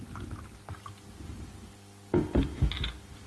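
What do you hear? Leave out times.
Handling noise: soft rustling and low rumble.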